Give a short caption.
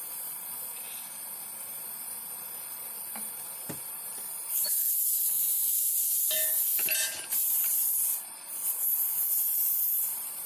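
Propane torch burning with a steady hiss as it heats a rust-seized wheel hub to free the axle.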